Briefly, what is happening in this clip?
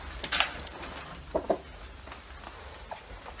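Backyard chickens clucking.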